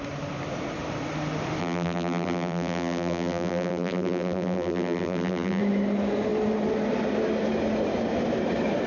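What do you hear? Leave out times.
1938 tube stock electric train moving past along the platform, its traction motors whining upward in pitch as it gathers speed, with wheel and rail rumble growing louder as it nears.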